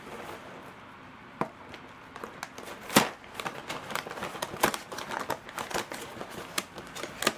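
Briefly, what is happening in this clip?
Foil inner bag of a cereal box crinkling and crackling as it is handled and opened.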